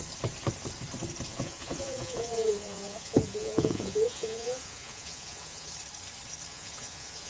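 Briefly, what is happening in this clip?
The pump dispenser of a nearly empty conditioner bottle clicking and knocking in scattered bursts as it is pumped and handled.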